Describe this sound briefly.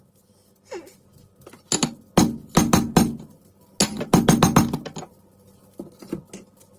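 An opened metal tin of Spam being knocked and tapped against a ceramic plate and the worktop to shake the meat out.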